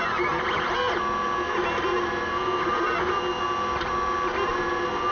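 3D printer at work: its stepper motors whine in steady tones that jump to a new pitch with each move of the print head, with short rising and falling glides between.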